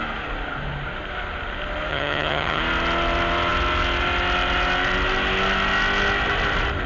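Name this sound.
race truck engine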